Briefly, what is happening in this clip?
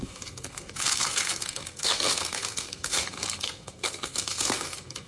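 Foil wrapper of a baseball card pack torn open and crinkled by hand.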